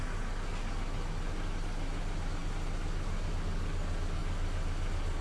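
A car engine idling steadily: an even, low, pulsing hum with a constant noisy wash over it.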